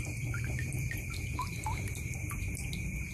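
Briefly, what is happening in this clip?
Water dripping and trickling from a tap into a plastic basin of water.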